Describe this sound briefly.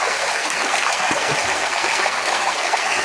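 Floodwater from an overflowing creek rushing in a steady, shallow flow across the forest floor around tree trunks.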